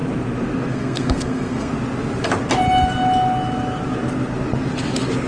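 Elevator hall chime dings once about two and a half seconds in, a single clear tone that rings and fades over about a second and a half, over a steady background hum.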